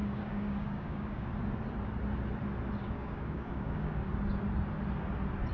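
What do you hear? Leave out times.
Steady traffic noise, with low engine hums that shift in pitch as vehicles pass.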